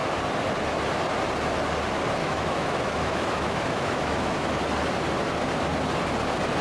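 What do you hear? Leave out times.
Fast whitewater rapids of the Niagara River rushing steadily.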